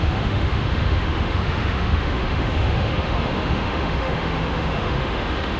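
Jet engines of a Batik Air twin-jet airliner at takeoff power, rolling down the runway and lifting off: a steady low rumble with a broad rush above it, easing off a little toward the end.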